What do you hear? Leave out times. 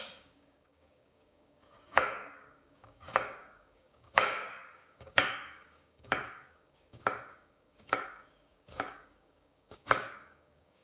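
Kitchen knife slicing through a fresh vegetable onto a wooden cutting board, one unhurried cut at a time.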